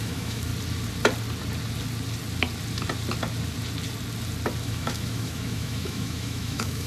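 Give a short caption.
Chicken breast, onion and mushrooms sizzling in a frying pan while a wooden spoon stirs them.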